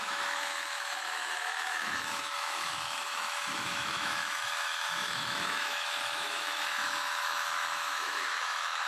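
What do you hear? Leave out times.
Handheld electric clipper running steadily as it clips the hair of a cow's tail switch.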